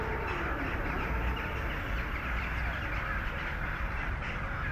City Park, Yambol, Bulgaria - flock of crows
recording a flock of crows as they approach one of their favorite sleeping spot.
29 July 2014